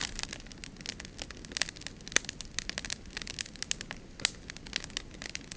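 Wood campfire crackling with many irregular sharp pops; the two loudest snaps come about two and four seconds in.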